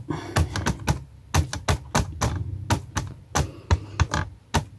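Ink pad dabbed repeatedly onto clear stamps mounted on a stamping platform, inking them: a quick, uneven run of light plastic taps and clicks.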